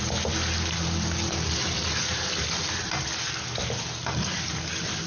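Raw chicken pieces frying in ghee in a karahi with onion, tomato and green chillies, sizzling while a slotted spatula stirs them. Scattered clicks and scrapes of the spatula against the pan, the loudest near the end.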